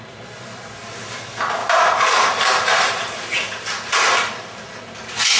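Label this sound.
knocking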